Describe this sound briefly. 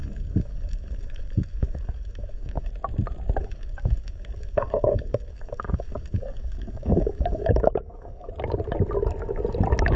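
Underwater sound on a coral reef: a steady crackle of sharp clicks over a low rumble of water moving past the camera.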